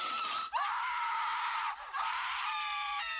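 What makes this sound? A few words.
scream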